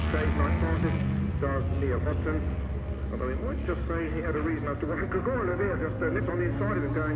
Silverstone Circuit, Towcester, United Kingdom - World Superbike 2003 ... Qualifying ...
World Superbike 2003 ... Qualifying ... part one ... one point stereo mic to minidisk ...